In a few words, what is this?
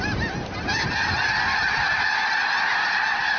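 goose flock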